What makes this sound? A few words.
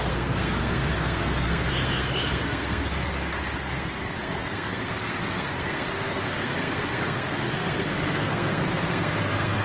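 traffic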